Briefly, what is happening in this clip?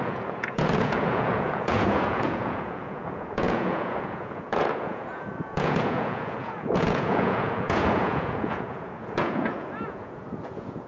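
Daytime aerial fireworks shells bursting overhead in a loud series of sharp bangs, about a dozen, some coming in quick pairs. Each bang trails off in a long rolling echo.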